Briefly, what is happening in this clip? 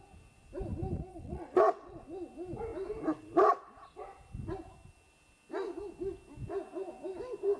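Caucasian Shepherd dog vocalising in long, wavering whining howls, broken by several sharp barks.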